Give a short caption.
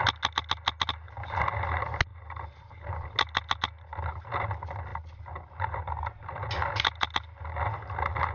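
Paintball markers firing in rapid bursts of sharp pops, several times, over the crunch and rustle of a player moving on gravel.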